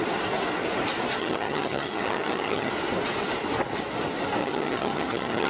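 Train running on the track, a loud steady rush of wheels on rails with repeated clacks as the wheels cross the rail joints.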